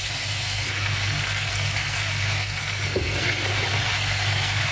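Water-soaked glutinous rice sizzling in hot oil in a wok as it is stir-fried with a spatula, the hiss sharpest in the first second after it goes in. A single tap of the spatula on the pan about three seconds in.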